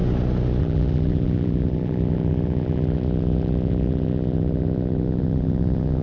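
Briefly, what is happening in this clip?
Boeing Stearman biplane's radial engine and propeller running steadily at power, with wind rushing past the wing-mounted microphone.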